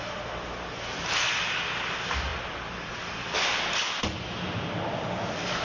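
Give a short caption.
Ice hockey play around the net: skate blades scraping and carving the ice in repeated swishes.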